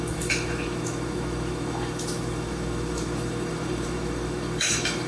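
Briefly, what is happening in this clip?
A metal spoon clinking and scraping against a glass plate in short, scattered clicks, about eight of them, over a steady low hum.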